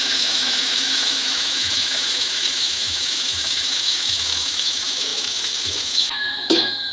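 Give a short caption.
Hot forged steel knife blade sizzling and hissing steadily in water as it is quenched, with steam rising.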